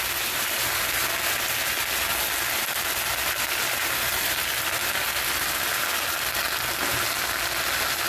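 Fresh spinach sizzling in a hot pan with garlic and butter, a steady hiss as the leaves wilt down, while they are turned over with a wooden spatula.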